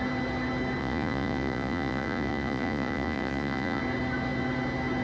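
Steady electrical hum with a faint, constant high-pitched whine.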